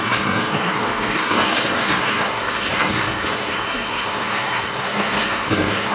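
Ice rink during hockey practice: a steady hiss of many skate blades scraping the ice, with scattered clicks of sticks and pucks. A louder short scrape comes near the end.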